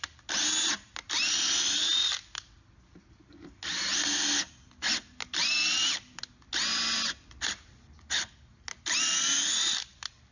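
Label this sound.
drill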